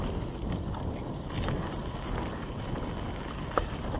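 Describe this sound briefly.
Mountain bike riding fast down a rough dirt trail: tyres rolling over loose dirt and rock with wind buffeting the microphone, and a few sharp knocks and rattles from the bike over bumps.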